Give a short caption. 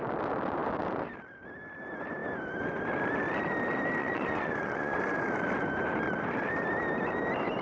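Wind rushing over a body-worn camera's microphone while skiing downhill, with a thin whistle that wavers up and down in pitch.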